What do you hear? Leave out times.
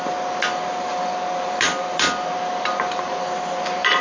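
Hand hammer striking red-hot steel on an anvil: about seven sharp blows at an uneven pace with a few lighter taps among them, shaping a horseshoe rasp into the eye of a tomahawk head before it is forge-welded.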